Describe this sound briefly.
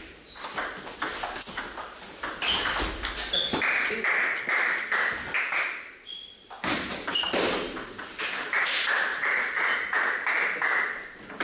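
Doubles table tennis rallies: the celluloid-type ball clicking back and forth off rubber-faced rackets and the table in quick alternating strokes. There are two long rallies with a short break between them.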